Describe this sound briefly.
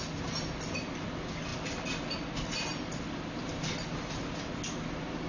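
Eating sounds close to the microphone: chewing a spinach and egg salad, with scattered sharp clicks and crackles of forks on plates. A low steady hum sits underneath.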